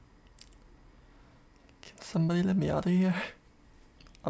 Speech > Solo speech
let me out
Sample created for in a box on the album SDNNFY without any added effects